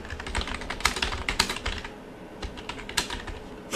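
Typing on a computer keyboard: a run of quick, irregular keystrokes, with a louder brief rush of noise at the very end.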